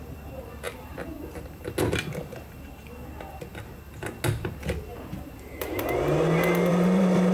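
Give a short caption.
Clicks and knocks of alligator clips and wires being handled.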